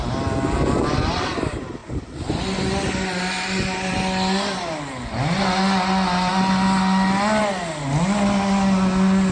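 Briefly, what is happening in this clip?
Two-stroke chainsaw cutting branches from a wind-blown tree.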